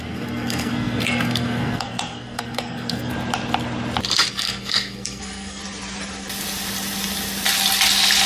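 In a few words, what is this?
frying pan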